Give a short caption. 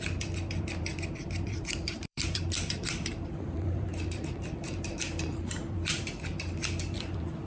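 Scissors snipping in repeated runs of quick snips, with short pauses between the runs, over a steady low hum.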